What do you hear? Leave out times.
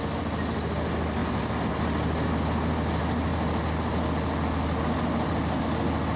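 Cummins ISC diesel engine of a 1999 NovaBus RTS transit bus running steadily, heard from on board.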